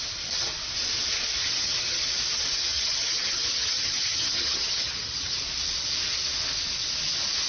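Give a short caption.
High-pressure washer jet spraying water onto a combine harvester's wheel and undercarriage: a steady hiss of spray that swells and fades as the jet moves.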